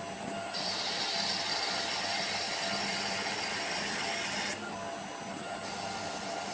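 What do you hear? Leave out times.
Emco PC50 CNC lathe running, taking light turning cuts on a brass rod.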